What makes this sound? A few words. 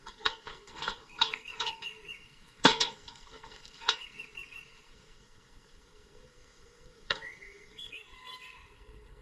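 birds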